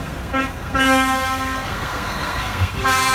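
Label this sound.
truck horn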